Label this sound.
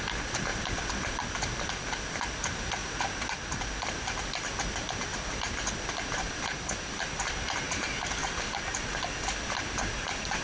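horse hooves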